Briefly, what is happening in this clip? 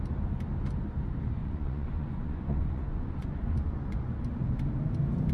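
Cabin noise of a 2013 Acura ZDX at highway speed: a steady low rumble of tyres and road with the engine running underneath.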